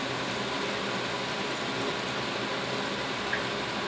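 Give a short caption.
Patties deep-frying in a pan of hot oil, a steady sizzle, over the steady hum of a fan running. A few light clicks as a slotted spatula touches the pan.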